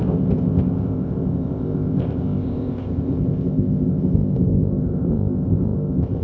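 A low, steady rumble with a few faint scattered ticks.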